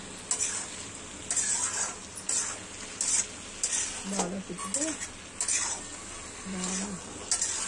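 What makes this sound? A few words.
stirring spatula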